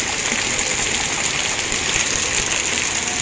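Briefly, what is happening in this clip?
Hail falling hard on a backyard patio and lawn: a steady, dense hiss made of countless tiny ticks as hailstones strike the concrete, grass and a patio table.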